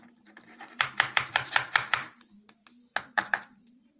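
A quick run of light taps and clicks at the neck of a glass bottle as baking soda is shaken into it, several a second for about a second, then a few more near the end.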